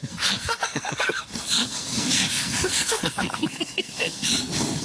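Indistinct voices of several people talking over one another and laughing, with no clear words.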